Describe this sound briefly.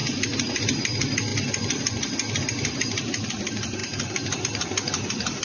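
Airlaid napkin paper making machine running at speed: a fast, even mechanical clatter over a steady machine hum.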